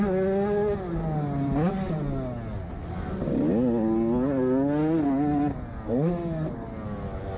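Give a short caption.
An 85cc two-stroke motocross bike's engine, heard from on board, revving hard.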